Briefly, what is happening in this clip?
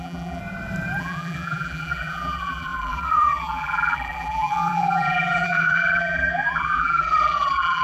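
Sirens of emergency vehicles arriving.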